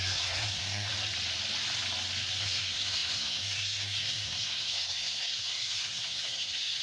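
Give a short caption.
Sliced garlic deep-frying in hot oil in a wok, a steady sizzle.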